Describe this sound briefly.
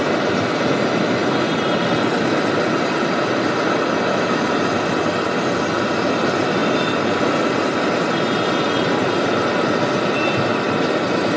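Fuluri, gram-flour fritters, deep-frying in a kadai of bubbling oil, making a steady sizzle.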